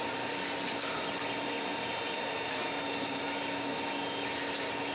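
Steady machine hum with two fixed tones, with a few faint light clicks about one, three and four and a half seconds in.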